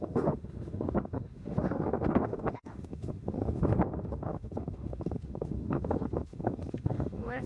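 Footsteps crunching on gravel and loose stones, with irregular crackling steps and low wind buffeting on the microphone.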